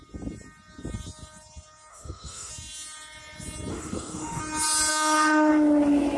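Horn of a DEMU diesel passenger train sounding one long blast as the train approaches, faint at first and then loud, dropping slightly in pitch near the end as the train comes level and passes. Under it, the train rumbles on the track.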